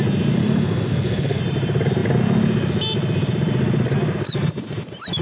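Many scooter and motorcycle engines running together as a steady, dense rumble. A brief high tone sounds about two and a half seconds in, and a high falling tone near the end.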